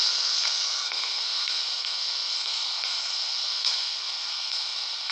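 Pileated woodpecker pecking at a rotting log: sharp, irregular taps, about one or two a second, over a steady background hiss.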